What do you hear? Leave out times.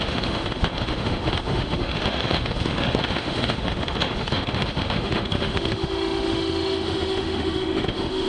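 Motorboat engine running steadily at speed, with rushing water and wind on the microphone.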